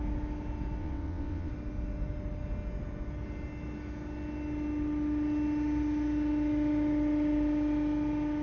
La Grande-Paroisse, France - Varennes-Sur-Seine sluice
A boat entering in the Varennes-Sur-Seine sluice. In first, the doors opening, after the boat, and at the end the doors closing. The boat is called Odysseus. Shipmasters are Françoise and Martial.